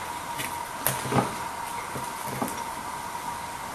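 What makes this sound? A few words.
pastry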